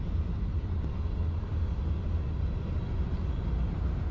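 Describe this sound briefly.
Freight train cars (autoracks and covered hoppers) rolling past on the track: a steady, loud rumble of steel wheels on rail.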